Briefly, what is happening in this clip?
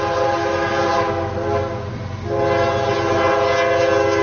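A CSX freight train's diesel locomotives sound a multi-chime air horn in long blasts as they approach a level crossing, the grade-crossing warning, over a low diesel engine drone.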